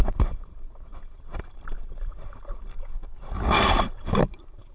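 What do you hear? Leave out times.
Electric jet surfboard's jet drive whining steadily over rushing water.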